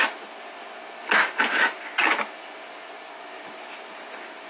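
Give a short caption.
Kitchen knife slicing through a kielbasa, each cut ending in a knock of the blade on the cutting board: irregular single strokes.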